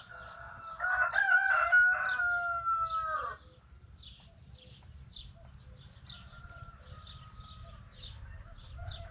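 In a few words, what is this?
rooster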